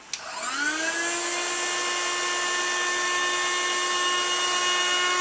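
A click, then a countertop vacuum sealer's pump motor starts about half a second in, rising in pitch over about a second to a steady whine as it sucks the air out of the bag.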